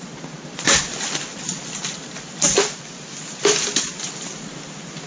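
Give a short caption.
Four sharp strikes of a machete chopping into a bamboo stalk, irregularly spaced.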